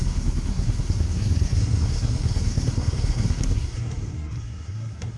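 BMW R1200GS boxer-twin motorcycle engine running as the bike rolls along at low speed, a steady low rumble heard from the rider's helmet camera. It fades out over the last two seconds.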